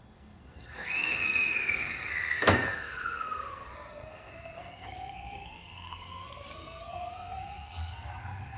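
Electric train traction motors whining. From about a second in, a high tone falls steadily as a train slows. A single sharp click comes a second and a half later, and then several rising tones climb together as a train accelerates.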